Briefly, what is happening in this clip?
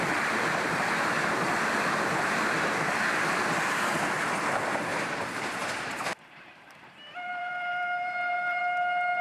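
Hyundai Rotem HRCS2 electric train running past at speed, a loud rushing rumble of wheels on rails.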